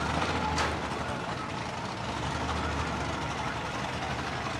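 Engines of two cars idling while staged at a drag-strip start line, a steady low running sound with a single sharp click about a second in.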